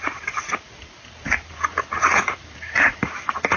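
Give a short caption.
Small paperboard box and paper inserts being handled and pulled apart: irregular crinkles, rustles and taps.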